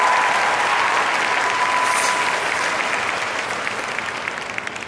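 Arena audience applauding a figure skating pair's finished program. The clapping slowly dies away and is nearly gone by the end.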